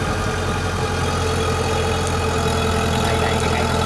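Kubota DC-105X combine harvester's diesel engine running steadily and building slightly in level as the machine, bogged in deep mud, works to drive itself out on its tracks.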